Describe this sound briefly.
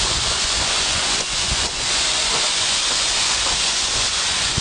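Steady hiss of steam from a steam locomotive pulling its passenger cars away, with scattered faint clicks.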